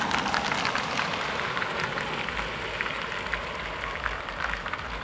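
Road traffic noise, with a car driving past over the crossing and a low engine rumble that sets in about halfway through.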